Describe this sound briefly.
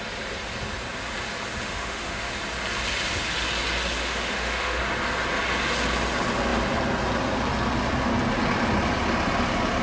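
Cars driving along a wet, flooded road: a steady hiss of tyres through water over low engine rumble.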